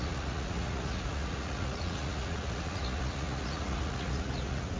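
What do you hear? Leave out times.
Steady low background rumble, with a few faint light clicks.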